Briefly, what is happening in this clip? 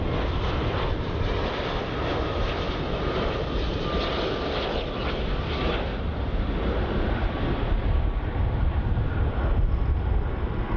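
Boeing 757 on final approach, its turbofan engines running at approach thrust.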